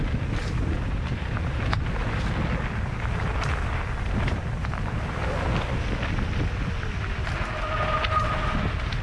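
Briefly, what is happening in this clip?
Wind buffeting the GoPro's microphone as a mountain bike descends a dirt singletrack, with tyre noise and rattling clicks from the bike over bumps.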